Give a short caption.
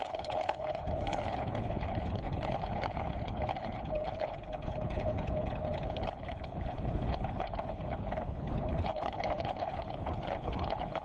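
Mountain bike rolling fast down a gravel track, heard from a camera mounted on the bike: a steady mid-pitched hum with a constant rattle of small clicks and knocks over the loose stones, and low wind rumble.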